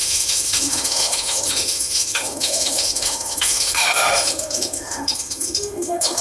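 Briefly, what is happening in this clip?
Refined oil heating in a kadhai over a gas burner, a steady high hiss with fine crackling.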